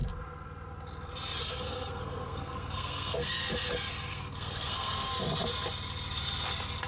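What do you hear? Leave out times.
A vehicle's engine running steadily, heard from inside the cab.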